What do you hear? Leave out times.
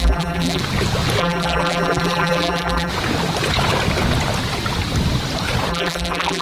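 Small lake waves lapping and splashing against shoreline rocks in a steady, uneven wash.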